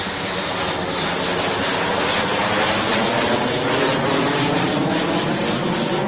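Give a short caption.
Fouga Magister's twin Turbomeca Marboré turbojets as the jet passes overhead.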